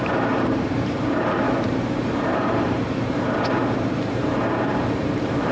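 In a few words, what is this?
machine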